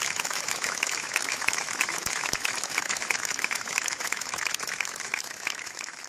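A large crowd clapping, a dense patter of many hands. It dies away in the last second or so as the sound fades out.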